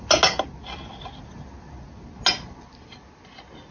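Light clinks of a Le Creuset stoneware mug knocking against its stoneware saucer as it is handled: two quick clinks near the start and one more a little past halfway.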